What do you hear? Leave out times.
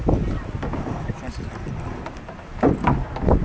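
Wind on the microphone and water lapping around canoes on open water, with faint, indistinct voices.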